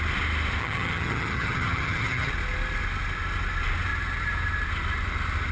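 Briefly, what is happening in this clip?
Can-Am Outlander ATV engine running at low riding speed, with a steady low drone that rises and eases a few times with the throttle.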